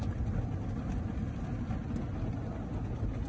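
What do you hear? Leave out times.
Automatic tunnel car wash heard from inside the car's cabin: a steady low rumble of the wash machinery and water.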